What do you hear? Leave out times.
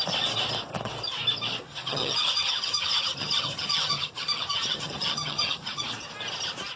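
A flock of zebra finches calling constantly, a dense chatter of short, nasal beeps, with wings fluttering now and then.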